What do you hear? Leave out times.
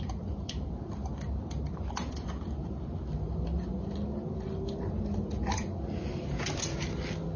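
Small metal hand tools clicking and tapping against a 125cc motorcycle engine's cylinder head. The light ticks come at uneven intervals, a few louder ones scattered through, over a low steady hum.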